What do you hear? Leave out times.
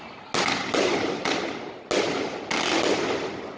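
Aerial fireworks display: shells bursting in quick, irregular succession, sharp bangs often coming two or three together, each dying away in a short echo.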